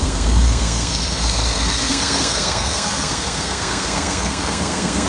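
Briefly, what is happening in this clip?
Model trains running on garden railway track.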